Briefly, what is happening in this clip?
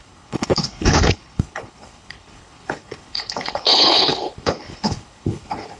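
Small plastic toy figures being handled and set down on a tabletop: a series of short clicks and knocks.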